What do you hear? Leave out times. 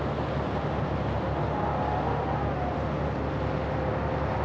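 Passenger ferry's engines droning steadily in a low hum as it crosses the harbour, over an even rushing noise of wind and water.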